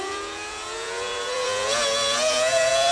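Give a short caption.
BAR Honda's 3-litre V10 Formula 1 engine heard from the onboard camera.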